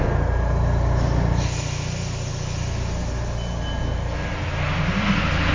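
Paris Métro MP73 rubber-tyred train running with a heavy, steady low rumble. Near the end a motor whine starts and rises in pitch as the train gathers speed.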